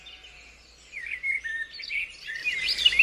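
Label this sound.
chirping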